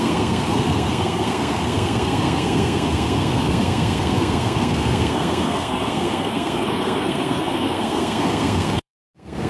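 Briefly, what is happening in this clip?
Water rushing steadily over a low stepped river weir.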